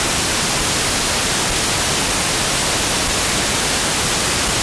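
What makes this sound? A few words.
static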